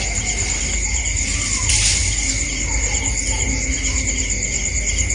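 Crickets chirping steadily in a night-time insect chorus, over a constant low rumble, with a few faint short squeaks.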